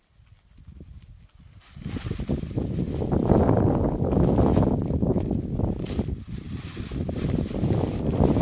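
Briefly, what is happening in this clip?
Rustling and crinkling of a foil rescue blanket being handled close to the microphone, in dense, irregular bursts. After a cut, quieter rustling continues with brief indistinct voices.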